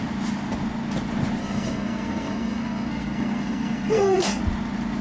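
Steady low room hum with a few faint taps from small toy figures being handled, and one short vocal sound with a falling pitch about four seconds in.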